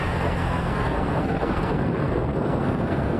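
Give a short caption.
Engine of a heavily loaded Honda Innova 125 motorcycle, a small single-cylinder four-stroke, running under way. Its pitch rises and falls with the throttle through the bends.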